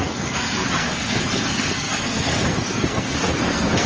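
Tornado winds blowing hard and steadily, buffeting the microphone in a continuous rushing noise.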